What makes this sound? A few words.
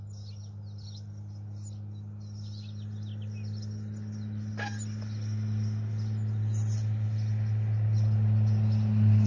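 engine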